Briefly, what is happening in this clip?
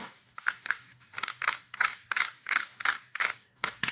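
Glitter-coated foil wrapper crinkling and tearing as it is peeled off a Kinder Joy egg by hand.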